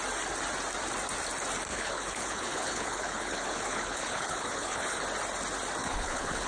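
Steady rushing of river water, with a couple of faint knocks.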